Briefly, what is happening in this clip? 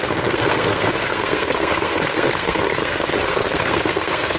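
Heavy rain pouring onto a river's surface: a steady, dense hiss.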